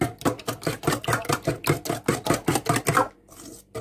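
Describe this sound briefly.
Metal spoon beating eggs and mayonnaise into a batter in a stainless steel bowl.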